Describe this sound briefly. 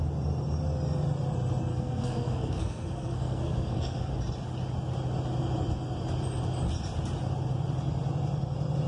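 Inside an ENC Axess city bus under way, its Cummins Westport L9N natural-gas engine and Voith automatic transmission running with a steady low drone. A faint whine rises and falls in pitch with road speed, with scattered light rattles.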